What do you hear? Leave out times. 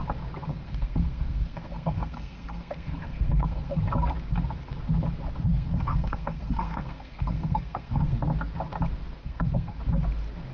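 Sea water sloshing and slapping against a Hobie Adventure Island kayak's hull and outrigger floats as it rocks on the swell, over a steady low rumble, with irregular knocks on the boat.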